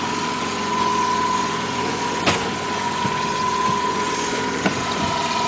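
Fishing boat's engine running steadily while trolling, with a steady high whine over it. Two sharp knocks come about two and four and a half seconds in.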